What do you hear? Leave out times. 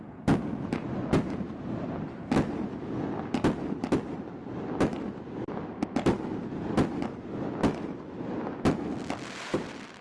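Aerial fireworks display: shells bursting in quick, irregular succession, many sharp bangs over a continuous noisy wash.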